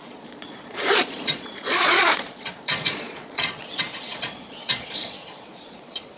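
Zipper on a mesh hanging drying net being pulled shut in two short pulls, followed by a few light clicks and rustles of the net.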